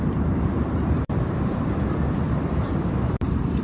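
Airliner cabin noise at cruising altitude: a loud, steady low roar of engines and airflow, broken by two very brief gaps.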